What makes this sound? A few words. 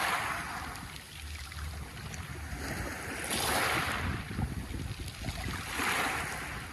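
sea waves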